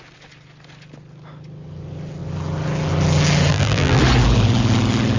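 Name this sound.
machine gun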